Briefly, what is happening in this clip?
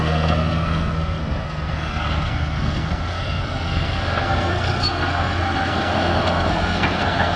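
Diesel engine of a piece of heavy earthmoving equipment running steadily.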